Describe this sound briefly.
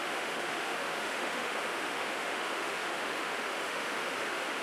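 Fast river water rushing over rocks: a steady, even hiss.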